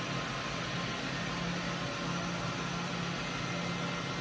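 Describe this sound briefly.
Fadal VMC5020A vertical machining center running, a steady mechanical hum and whir.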